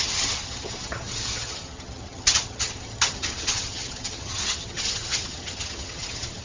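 Clear plastic bag rustling and crinkling under hands pressing and smoothing it, with sharper crackles about two and a half seconds in. The bag holds freshly mixed foam-in-place solution that is starting to expand.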